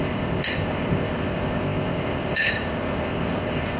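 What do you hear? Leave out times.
Glass bowl clinking as a silicone pastry brush is tapped and dipped against its rim, about eight light chinks at uneven intervals, each with the same short glassy ring.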